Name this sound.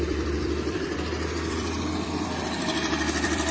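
excavator engine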